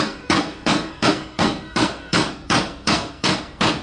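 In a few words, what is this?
hammer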